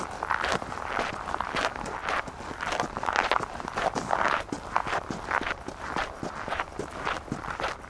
Plänterwald, Berlin - walk on snow
Berlin, Plänterwald, walk on snow, cold Sunday late afternoon
(Sony PCM D50)